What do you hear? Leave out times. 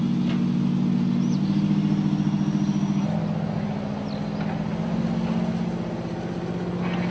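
Mercedes-Benz G-Class SUV's engine running steadily at low revs as the vehicle crawls up a steep steel ramp, its note shifting a few times, with a few faint clicks.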